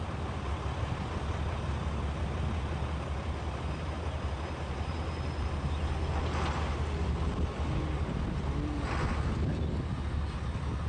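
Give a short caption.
Low, steady engine rumble with outdoor road noise.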